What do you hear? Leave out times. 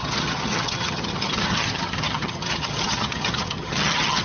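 Packing paper crumpling and rustling as hands dig through it in a plastic tote.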